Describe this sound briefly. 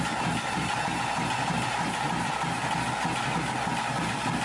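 Ritual percussion playing a dense, steady, fast rhythm with a sustained droning tone above it.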